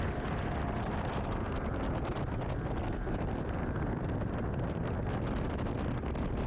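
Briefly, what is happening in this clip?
Heavy wind buffeting the microphone over the bass boat's outboard motor running at speed, a steady, even rush.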